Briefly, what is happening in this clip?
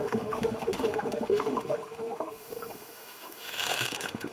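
Scuba regulator breathing, heard underwater.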